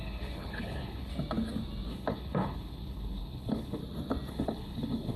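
Scattered light knocks and clicks of a turned wooden recorder blank being seated in the metal clamp and centre of a windway cutter jig, the loudest about two and a half seconds in.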